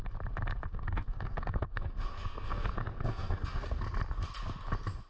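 Fast, irregular footsteps and rattling gear of an airsoft player moving quickly with a rifle, with heavy low rumble from the body-worn camera being jostled.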